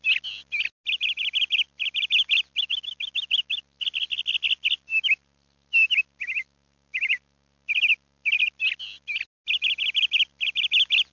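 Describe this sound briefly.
A small songbird chirping and trilling in quick, high-pitched phrases with short pauses between them.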